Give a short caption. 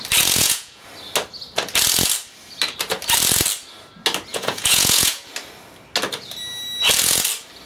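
Cordless drill-driver with a 13 mm socket tightening the nuts on a gearbox side cover. It runs in many short bursts, its torque clutch slipping with a ratcheting clicking as each nut comes tight on the low clutch setting.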